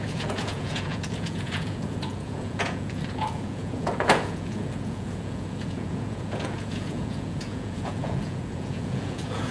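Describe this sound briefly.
Rummaging in a bag for a new whiteboard marker: scattered light clicks and rustles of the bag and markers being handled.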